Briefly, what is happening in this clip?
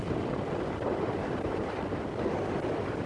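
Motorcycle engine running steadily on the move, mixed with wind buffeting the phone's microphone.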